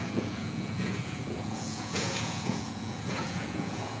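Production-line machinery running steadily in a factory, a continuous mechanical din with a few brief knocks, the sharpest about two and a half seconds in.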